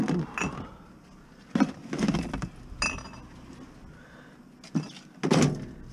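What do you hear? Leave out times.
A string of sharp metallic clunks and rattles, a few ringing briefly, as scrap metal is shifted and loaded into a vehicle.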